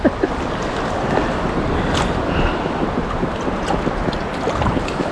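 Surf water lapping and sloshing close around a wading angler, with wind noise on the microphone and a brief splash about two seconds in.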